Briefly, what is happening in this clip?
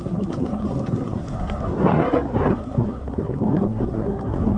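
Mountain bike riding fast over rocky singletrack: wind rushing over the handlebar camera's microphone, with the bike rattling and knocking irregularly over stones and bumps.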